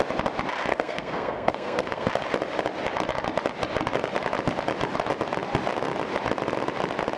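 Fireworks display: aerial shells bursting in a rapid, unbroken barrage of bangs and crackles.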